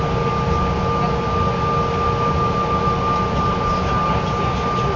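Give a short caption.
Cabin noise of a Bombardier CRJ900 rolling along the ground: its rear-mounted General Electric CF34 turbofans run at a steady setting, giving a constant low rumble under a steady two-note whine.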